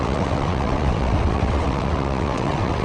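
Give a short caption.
Fast river current rushing steadily.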